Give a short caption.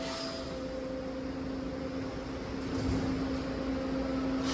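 TTC T1 subway train at the platform: the door chime sounds as a few steady tones stepping down in pitch, with a hiss.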